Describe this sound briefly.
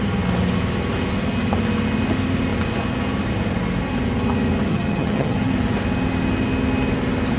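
Steady low hum of natural-gas compressor units running inside noise-suppression enclosures. A few faint footsteps sound on gravel.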